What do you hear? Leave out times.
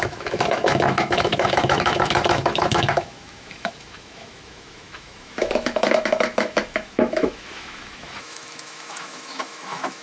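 Personal cup blender chopping apple chunks and kale in water, in loud rattling pulses that stop and start.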